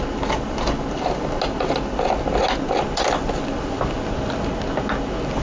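Screwdriver working a small screw loose from a cassette recorder's power-supply housing: a run of irregular light clicks and scrapes, with a few sharper clicks around the middle and one near the end.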